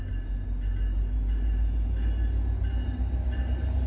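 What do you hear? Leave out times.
FrontRunner commuter train rolling around a curve.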